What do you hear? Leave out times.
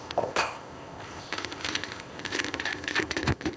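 Kitchen handling noises: scattered clinks and knocks of utensils and pans on a gas stove and countertop.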